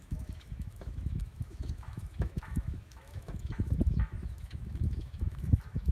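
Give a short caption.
Hoofbeats of a young mustang cantering under a rider on soft arena sand: dull low thuds in a running rhythm.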